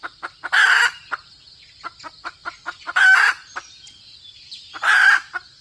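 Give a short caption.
Female red junglefowl calling.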